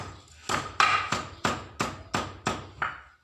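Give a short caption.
Stone pestle pounding in a stone mortar of spice paste.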